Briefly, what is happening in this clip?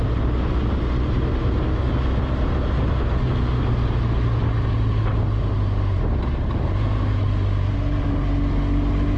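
BMW R1200GS boxer-twin motorcycle engine running at a steady cruise, with wind noise on the microphone; the engine note dips briefly a couple of times as the throttle eases.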